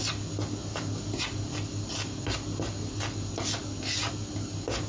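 Fingers stirring a dry flour and cornstarch mix in a bowl: short, scratchy rubbing strokes, two or three a second, with one sharper tap just before the end.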